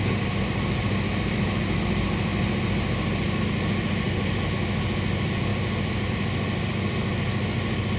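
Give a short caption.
De Havilland Canada DHC-2 Beaver floatplane's radial engine and propeller droning steadily, heard from inside the cockpit.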